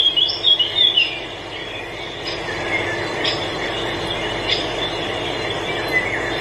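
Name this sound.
birds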